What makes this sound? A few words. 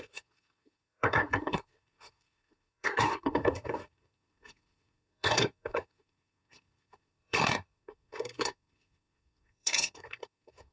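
dishes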